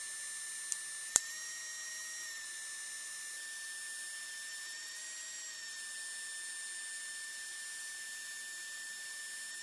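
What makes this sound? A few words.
3D pen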